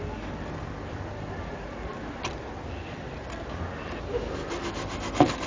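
A brush scrubbing a printed circuit board in quick, rapid back-and-forth strokes, starting about two-thirds of the way in, with one sharp knock among the strokes. Before that, only a few faint clicks.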